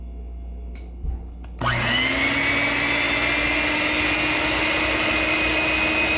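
Proctor Silex electric hand mixer switched on about one and a half seconds in, its motor whining up to speed within a moment and then running steadily as the beaters whip fresh cream.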